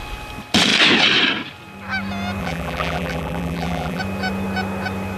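A sudden loud bang about half a second in, then a flock of geese honking over and over as they fly in over the decoys.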